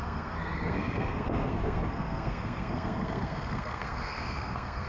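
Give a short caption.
A small battery-powered RC car running on concrete.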